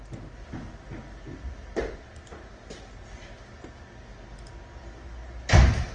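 A few light knocks, then one heavy, deep thump near the end, over a steady low hum.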